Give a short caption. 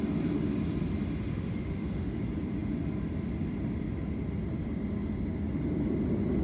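Boeing 737-800's CFM56 jet engines and the airframe giving a steady low rumble heard inside the passenger cabin as the plane rolls along the ground.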